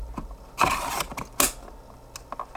Sound effects > Objects / House appliances
A Kodak M4 Instamatic movie camera cover with latch button sliding.